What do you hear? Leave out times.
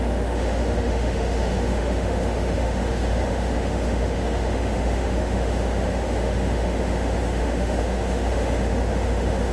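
A swarm of flies buzzing steadily while they feed on chicken bones.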